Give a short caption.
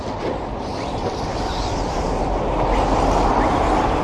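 Radio-controlled race trucks running on a dirt track: a few faint, brief rising motor whines over a steady rushing background.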